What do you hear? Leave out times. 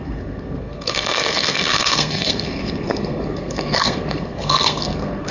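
Biting into a crunchy breadcrumb-coated fried doughnut with a vegetable filling.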